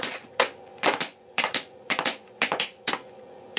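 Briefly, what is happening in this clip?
Tap shoes' metal taps striking a hard floor in tap-dance steps.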